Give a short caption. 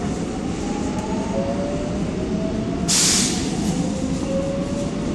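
Subway train running on its rails: a loud, steady rumble and rattle of wheels on track.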